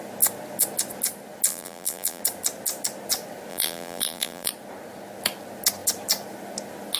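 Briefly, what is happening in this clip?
Irregular sharp clicks, some single and some in quick runs.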